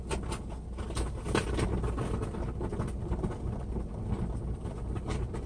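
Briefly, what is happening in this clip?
Steady low hum of an SUV's engine heard from inside its rear cargo area.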